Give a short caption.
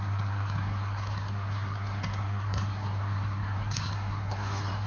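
Chewing and mouth sounds from a person eating rice and fish curry by hand, with scattered small wet clicks and the squish of fingers mixing rice on the plate. A steady low hum runs underneath.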